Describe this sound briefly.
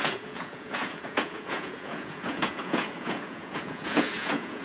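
Passenger coach wheels clacking over rail joints and points at low speed, with irregular knocks and a steady rumble, as the train runs through a junction yard.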